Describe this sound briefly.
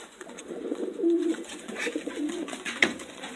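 Homing pigeons cooing: a continual run of short, low, overlapping coos.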